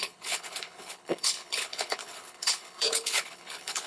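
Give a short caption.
Small hand digging tool scraping and clinking irregularly against packed dirt, rocks and the broken concrete edge of a hole around a toilet drain pipe.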